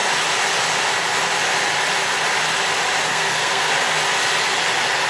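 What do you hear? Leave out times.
MIG welding arc laying a bead on a steel I-beam.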